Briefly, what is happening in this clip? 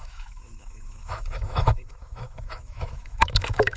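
Water sloshing around an outrigger fishing boat, with wind rumbling on the microphone, broken by sharp knocks and splashes.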